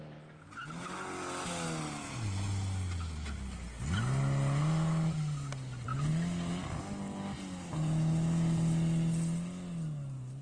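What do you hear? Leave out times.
Skoda 105 rally car's engine revving hard, its pitch climbing and dropping repeatedly as the car accelerates, lifts and changes gear at full race pace.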